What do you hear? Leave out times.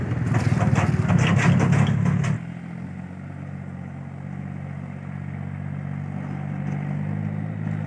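Small four-wheel tractor's diesel engine running steadily as it pulls a trailer over a muddy track.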